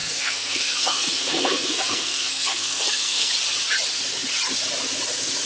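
Pressure washer wand blasting paver bricks: a steady hiss of the water jet on the stone, with a faint steady hum underneath.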